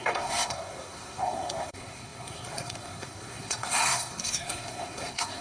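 Steel utensils knocking and scraping against a steel kadai and a steel serving plate: a handful of sharp metallic clinks, one with a short ring near the end.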